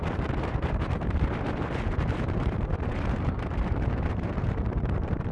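Wind buffeting the microphone from a vehicle moving along an unpaved dirt road, over the steady rumble of the vehicle and its tyres.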